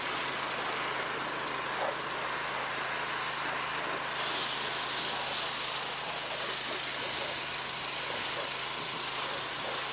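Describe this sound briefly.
Pressure washer running steadily, its motor and pump droning under the hiss of the high-pressure water spray.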